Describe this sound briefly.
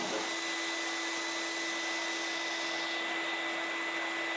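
Vacuum cleaner motor running steadily, an even rushing hiss with a constant hum and whine.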